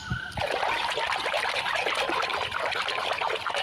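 A hand splashing and swishing in a plastic tub of soapy water, washing a small plastic toy animal. The splashing starts suddenly about half a second in and goes on as an irregular wet patter.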